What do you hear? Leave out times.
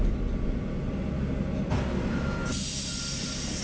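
Viva Blue transit bus at a stop, its engine running with a low rumble.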